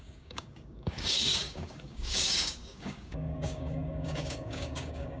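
Two short rustling swishes of bedding as someone gets up, then a steady low hum with a few light clicks.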